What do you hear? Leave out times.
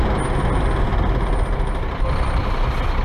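Truck driving at road speed, heard from a microphone mounted outside on the cab: steady diesel engine running under heavy wind rumble on the microphone.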